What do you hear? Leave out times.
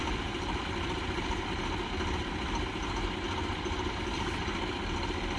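Tractor diesel engines running steadily while one tractor is stuck in mud and water and another is hitched to pull it out.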